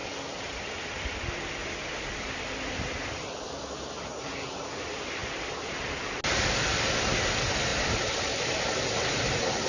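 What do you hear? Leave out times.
Waterfall pouring over a stone weir into a pond: a steady rush of falling water.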